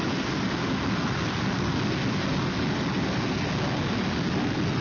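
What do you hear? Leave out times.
English Electric Lightning's twin Rolls-Royce Avon turbojets running on the ground while the aircraft stands still: a loud, steady jet rush.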